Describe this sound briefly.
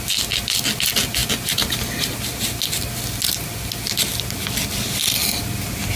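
Knife cutting through the stem and outer leaves of a Romanesco head on a wooden cutting board: an irregular string of short, crisp crunches and snaps.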